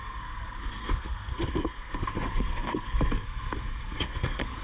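Gloved hands handling a thick stranded high-voltage jumper cable and its metal clamp hardware on a disconnect switch: irregular knocks and clicks, over a steady low rumble and a thin steady tone.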